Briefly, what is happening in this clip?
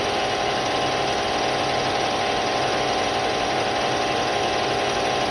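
EMCO lathe spindle running steadily at about 1100 RPM, a constant hum with a clear whining tone from the motor and headstock drive.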